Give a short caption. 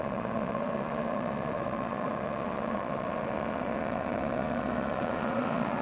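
Diesel bus engine running steadily.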